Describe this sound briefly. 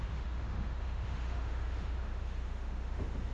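Car driving on a wet road in the rain: steady wind noise buffeting the microphone over a low rumble and tyre hiss.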